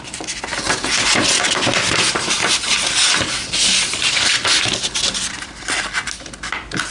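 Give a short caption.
A sheet of origami paper being folded by hand: irregular rustling and crinkling as it is lifted and turned, with fingers rubbing along the folds to press the creases flat.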